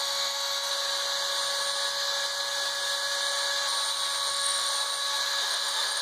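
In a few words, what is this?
CNC router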